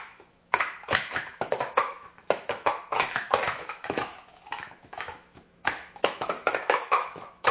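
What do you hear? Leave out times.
Speed Stacks sport-stacking cups clacking in fast runs of sharp plastic clicks as the cups are stacked up into pyramids and brought down again on the mat.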